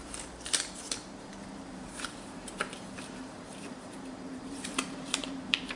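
Light paper and plastic rustling with scattered soft ticks as a folded paper note is pulled from a clear plastic card holder and unfolded.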